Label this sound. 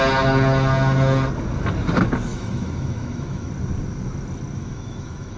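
car horn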